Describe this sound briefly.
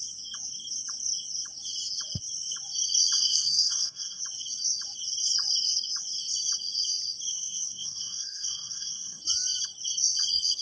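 A night insect chorus, a dense high chirring that pulses steadily throughout.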